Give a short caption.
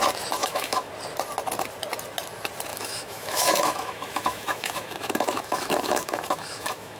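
Cordless drill running a hole saw through the centre of a plastic hubcap: two short bursts.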